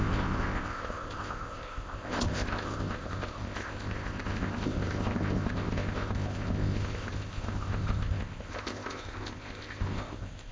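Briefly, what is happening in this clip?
Mountain bike riding fast down a rough dirt trail: tyres rolling over dirt and rock, bike rattling, with a heavy low rumble of wind on the microphone.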